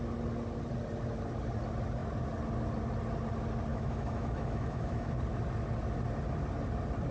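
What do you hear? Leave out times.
High Speed Train Class 43 power car diesel engine working up to power.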